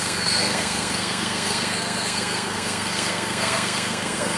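Electric RC helicopter in flight: a steady rotor buzz with a thin high whine that wavers up and down in pitch.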